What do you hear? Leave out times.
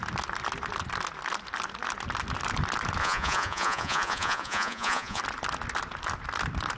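A small group of people clapping their hands together in a fast, steady rhythm.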